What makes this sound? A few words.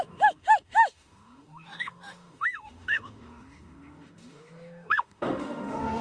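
calf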